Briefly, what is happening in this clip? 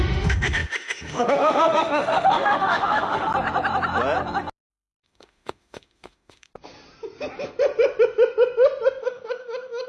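People laughing in quick, repeated bursts, in two stretches broken by a sudden near-silent gap that holds a few sharp clicks.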